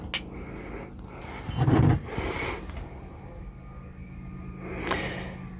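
A beer can's ring pull opened: a sharp crack and about a second of hissing gas, one and a half seconds in. Near the end, softer noise as the beer starts to pour into a glass.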